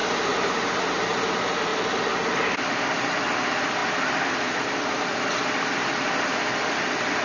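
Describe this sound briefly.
Steady idling hum of a parked police mobile command truck, with an even hiss over it.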